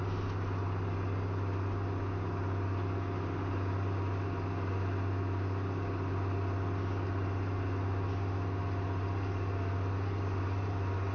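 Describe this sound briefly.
Diesel engine of corn-chopping farm machinery running steadily under load.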